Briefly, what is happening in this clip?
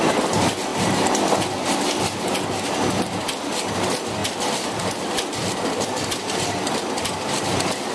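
Automated egg grading machine running: a steady, dense clatter of many rapid clicks from its roller conveyor and metal transfer fingers as the eggs are carried through.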